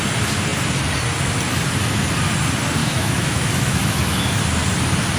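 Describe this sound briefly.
Steady low rumble of distant road traffic, an even noise with no distinct events.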